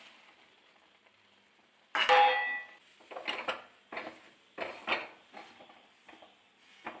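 A metal kadai: one loud clang that rings briefly about two seconds in, then a run of short rubbing, scraping strokes as the emptied pan is wiped out with a cloth to clear the lemon residue.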